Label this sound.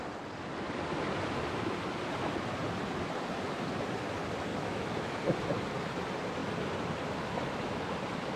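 creek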